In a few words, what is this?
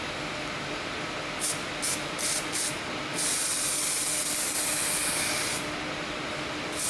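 spray can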